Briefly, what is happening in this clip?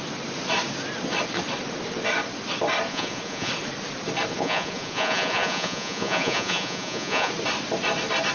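Pencil writing on paper, close up.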